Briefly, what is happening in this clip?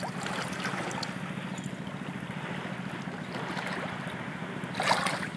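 Shallow sea water lapping around a rock, with a few splashes and wet handling noises as a squid is rinsed and cleaned.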